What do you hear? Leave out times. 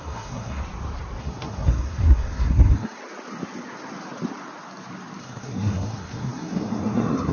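Wind buffeting the microphone in gusts: a low rumble that swells and drops away several times.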